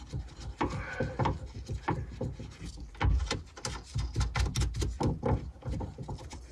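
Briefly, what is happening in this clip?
Irregular clicks, taps and rattles of a replacement boot lock latch and its bolts being handled and fitted by hand to the underside of a Volkswagen Passat B8 estate's tailgate.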